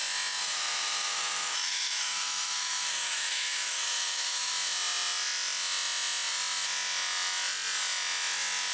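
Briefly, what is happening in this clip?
Villager bench grinder running, with a steel hammer head pressed to its spinning wheel: a steady motor hum under a loud grinding hiss.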